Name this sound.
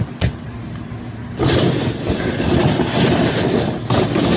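cardboard box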